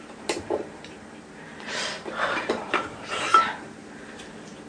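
Two light clicks of wooden chopsticks, then a wooden spoon scooping through kimchi stew in a ceramic pot, with soft scraping and quiet breaths.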